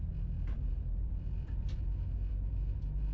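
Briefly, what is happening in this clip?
Steady low rumble of a locomotive heard from inside its cab, with a few scattered sharp clicks and knocks.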